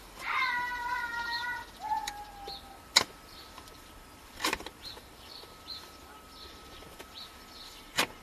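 Oil filter housing cap on a Mercedes ML320 CDI engine being screwed down tight by hand: a drawn-out squeak about half a second in and a shorter, lower one just after, then three sharp clicks spread over the next few seconds.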